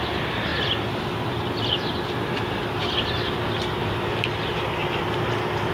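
Outdoor ambience: a steady background rumble with faint, scattered short high chirps and a single sharp click about four and a half seconds in.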